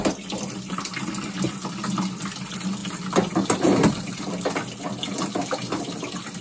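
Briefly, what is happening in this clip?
Water running from a steam boiler's drain hose into a plastic bucket, with scattered clicks and knocks as the hose and valve are handled. The boiler is flooded and being drained down through a partly clogged drain.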